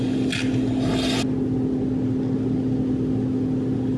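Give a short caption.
Handheld electric milk frother whirring in a glass jar of oat milk and heavy cream.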